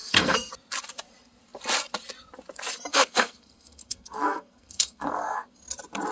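Scattered metallic clinks and knocks, like hand tools or metal parts being handled, with a few short, duller noises around the middle.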